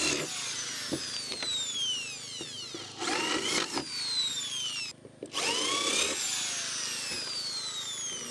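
Corded electric drill boring holes through a plywood sheet: three short bursts of the trigger, near the start, about three seconds in and about five and a half seconds in, each followed by the motor's whine falling in pitch as it spins down.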